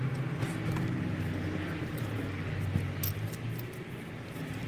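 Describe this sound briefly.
Steady low vehicle rumble, with a few light, scattered metallic clicks from a thread tap being turned by hand into a diesel injector cup to cut threads for the puller.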